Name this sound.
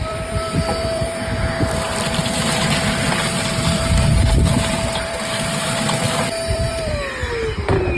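vacuum cleaner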